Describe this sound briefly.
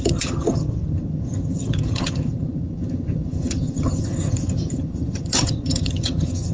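Yellow snap-off box cutter slitting open a paper mailer envelope: quiet cutting and scraping, with a few sharp clicks scattered through.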